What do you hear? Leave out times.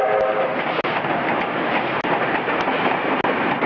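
Victorian Railways R class steam locomotive running with its train, a steady loud mix of exhaust and running noise.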